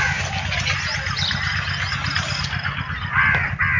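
Short animal calls, a few at the start and three in quick succession near the end, over a steady low hum.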